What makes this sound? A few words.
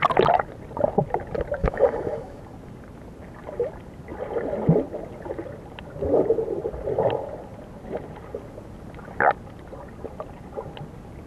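water splashing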